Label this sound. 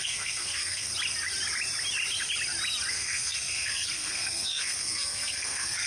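birds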